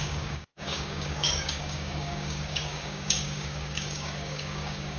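Eating sounds: chewing, with scattered light clicks of chopsticks picking herb leaves from a plate, over a steady low hum. The sound cuts out completely for a moment just under a second in.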